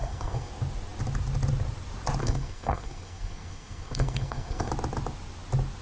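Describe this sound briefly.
Typing on a computer keyboard: faint, irregular keystrokes in short runs with pauses between them.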